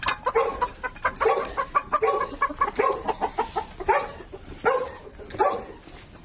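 Chickens clucking, a rapid run of short calls that thins in the second half to single clucks about once a second.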